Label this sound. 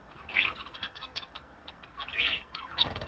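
budgie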